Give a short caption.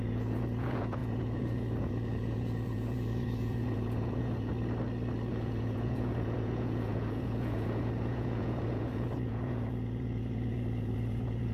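Boat engine running steadily, a constant low drone, with noise of wind and water around it.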